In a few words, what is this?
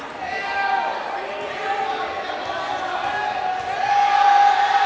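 crowd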